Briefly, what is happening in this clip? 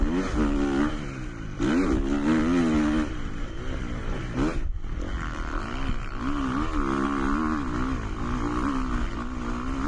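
KTM motocross bike engine heard from on board, its revs rising and falling over and over as it accelerates out of corners and along the straights.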